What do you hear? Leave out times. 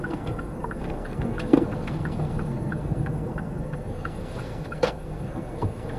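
Car driving, heard from inside the cabin: steady engine and road rumble.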